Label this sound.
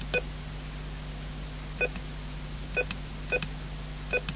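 radio key beep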